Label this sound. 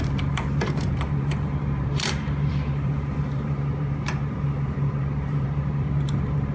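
door interlock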